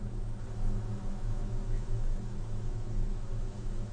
Utena, Lithuania, in the well
microphones in the (abandoned) well